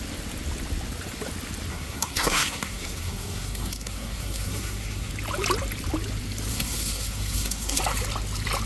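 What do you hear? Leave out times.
Canal water sloshing and trickling around a person wading chest-deep and groping into a hole in the bank, with a few short splashes.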